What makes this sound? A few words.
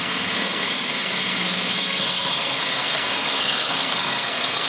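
stone saw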